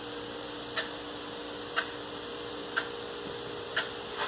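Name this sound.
ticking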